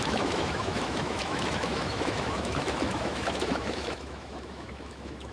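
Water splashing and sloshing with many small sharp splashes as a herd of zebras wade and drink in a shallow, muddy waterhole. About four seconds in it drops away to a quieter, duller background.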